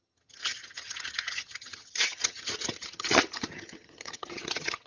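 A hockey card pack's wrapper being torn open and crinkled in the hands: irregular crackling and tearing with sharp little snaps, starting about half a second in and going on in uneven bursts.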